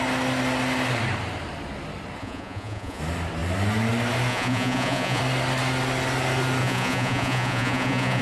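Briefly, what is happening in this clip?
Mantled howler monkeys roaring, a deep, continuous, droning chorus.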